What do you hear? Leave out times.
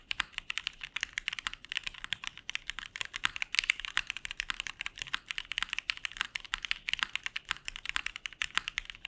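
Continuous fast typing on a 60% mechanical keyboard with lubed and filmed Cherry MX Black linear switches under GMK keycaps, the key strokes clicking in quick succession. After a few short pauses.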